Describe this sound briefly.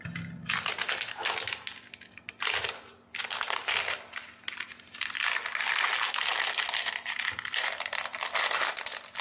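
Plastic bag crinkling and rustling in repeated bursts as it is handled and opened.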